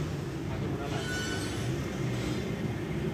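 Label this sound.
gym machine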